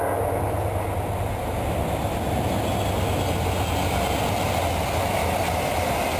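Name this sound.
freight train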